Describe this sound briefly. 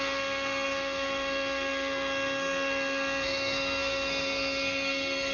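Table-mounted router running at full speed with a bullnose bit, a steady high whine.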